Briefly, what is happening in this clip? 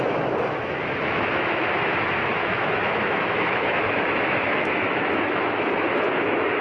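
Loud, steady jet engine noise from the MD-83 airliner's two rear-mounted Pratt & Whitney JT8D turbofans as the jet rolls along the runway.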